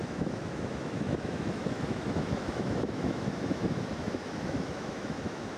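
Wind buffeting the microphone in gusts, a rumbling flutter over the wash of surf breaking on the beach.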